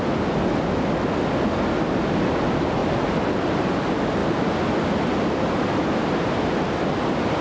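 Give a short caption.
Whitewater river rapids rushing, a steady, even noise of churning water.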